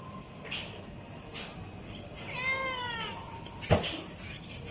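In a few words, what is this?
cat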